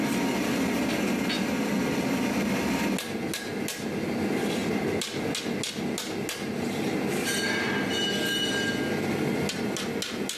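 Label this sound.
hammer on anvil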